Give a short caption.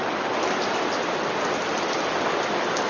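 Steady rain falling on wet ground littered with pine needles, an even hiss dotted with many small, close drop splashes.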